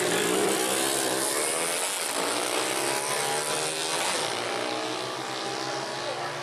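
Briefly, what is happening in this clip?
Modified 120cc four-stroke drag motorcycles.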